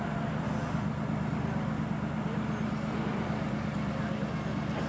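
Diesel switcher locomotive running with a steady low engine drone as it pulls a train of covered hopper cars at slow speed.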